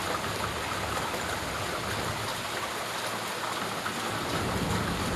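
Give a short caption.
Steady rainfall hissing.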